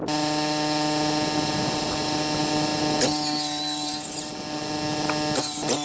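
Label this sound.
handsaw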